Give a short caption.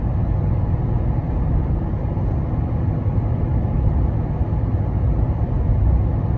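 A car driving at a steady speed on an asphalt road: an even low rumble of tyres and engine, with a couple of faint clicks.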